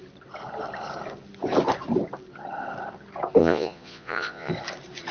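A dog making soft, irregular sounds, with a few faint knocks in between.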